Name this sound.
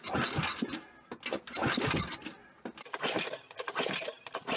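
pull starter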